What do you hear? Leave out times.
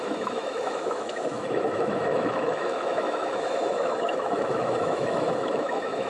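Scuba regulator breathing heard underwater.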